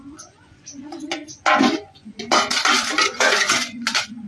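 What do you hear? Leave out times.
Metal bowls and plates clattering and scraping against each other as they are washed by hand, in several irregular bursts.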